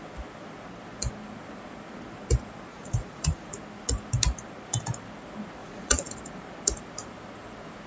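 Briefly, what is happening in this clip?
Computer keyboard keystrokes as code is typed.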